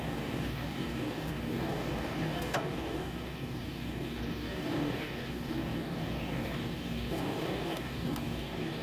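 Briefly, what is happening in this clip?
A wrecker tow truck's engine runs steadily while its boom winch drags a sunken car up the ramp out of the river.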